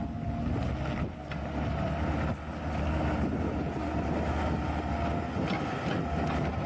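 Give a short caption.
Compact excavator's Kubota V2003 four-cylinder diesel engine running.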